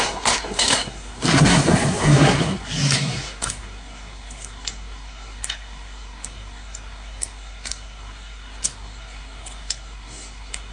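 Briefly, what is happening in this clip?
A quick run of small clicks and taps as lock pins and tweezers are handled.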